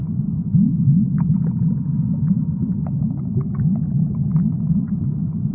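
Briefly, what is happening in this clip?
Steady, low underwater rumble of aquarium water.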